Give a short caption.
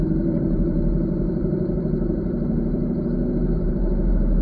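Pickup truck engine running under load while towing, with rumbling road noise.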